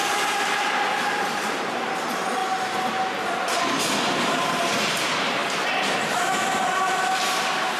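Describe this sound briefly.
Ice hockey game heard from rinkside in a large echoing arena: repeated sharp thuds of pucks, sticks and players hitting the boards, with indistinct shouts from players.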